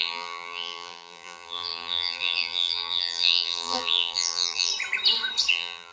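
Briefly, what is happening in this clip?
Songbirds chirping and singing in repeated rapid series of high notes.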